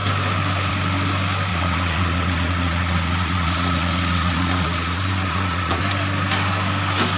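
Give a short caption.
JCB 3DX backhoe loader's diesel engine running steadily under load as the backhoe digs, with scattered knocks and clatter of soil and stones.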